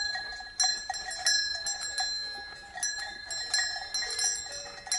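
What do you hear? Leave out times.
Brass cowbell on a grazing cow's neck chain clanking and ringing at an uneven rhythm as the cow moves its head over the grass.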